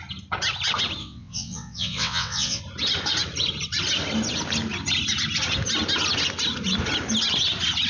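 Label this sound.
birds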